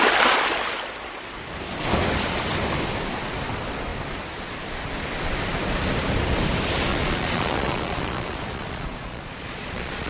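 Sea surf: waves breaking and washing on a shore, the rush swelling and easing every few seconds.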